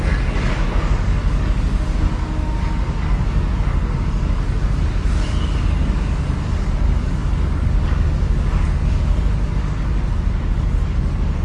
Oliphant St, Poplar, London, UK - RHG #2.1
Recorded with a pair of DPA 4060s and a Marantz PMD661.